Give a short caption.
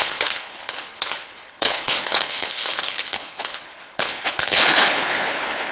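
Weco Metropolis 101-shot firework battery firing: rapid runs of sharp launch bangs and bursts with crackle, in several volleys broken by short pauses.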